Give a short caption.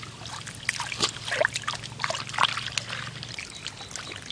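Muddy rainwater running and pouring down a narrow mud channel into a basket fish trap, with many small splashes and spatters.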